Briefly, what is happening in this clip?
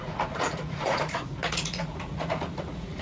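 Makeup products and plastic compacts clicking and clattering against each other and the tabletop as they are picked up and put down, a string of irregular light knocks.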